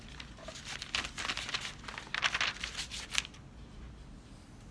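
Rustling, crinkling noise in a run of short bursts from about one to three and a half seconds in.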